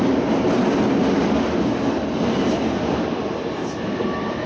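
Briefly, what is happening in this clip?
Tokyo Metro 07 series subway train running, heard from inside the car: a steady rumble of wheels on rail with clacks at the rail joints.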